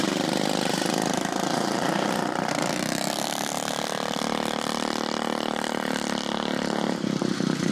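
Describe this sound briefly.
Several stock riding lawn mowers' small engines running flat out as they race past, their pitch rising and falling as each one passes.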